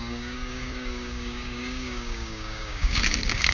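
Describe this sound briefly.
Kawasaki 650SX stand-up jet ski's two-stroke twin engine running at steady high revs over a low rumble of wind and water.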